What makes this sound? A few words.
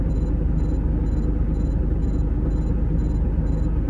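truck engine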